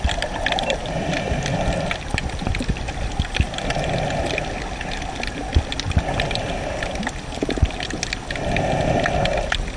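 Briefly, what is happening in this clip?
Underwater sound heard through a submerged camera.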